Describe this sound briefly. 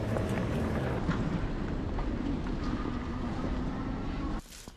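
Road traffic noise with a motor vehicle running close by, a steady hum under a noisy rush.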